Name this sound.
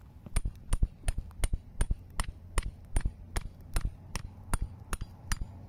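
hatchet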